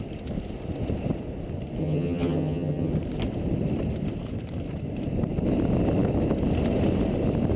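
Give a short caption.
Downhill mountain bike riding on a dirt singletrack: rushing wind on a helmet-mounted camera microphone and tyre rumble, with scattered rattles and clicks from the bike.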